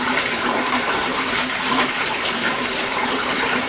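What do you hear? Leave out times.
Steady rush of running water, with a few sharp clicks and taps from grass stems and smoked fish being handled on a plastic tray.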